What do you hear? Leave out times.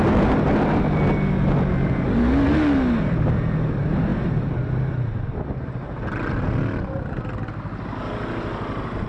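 Bajaj Pulsar RS200 motorcycle engine running under way, its pitch climbing and dropping as the throttle is worked.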